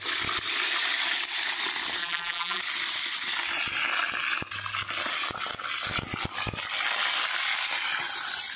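Yogurt-marinated chicken pieces sizzling loudly in hot oil in a large iron wok as they are dropped in one by one, with sharp crackles and spits from the oil.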